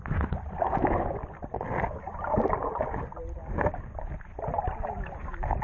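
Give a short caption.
Flowing water in a shallow rocky creek heard from under the surface: a dense, muffled rumble and gurgle with scattered clicks and knocks.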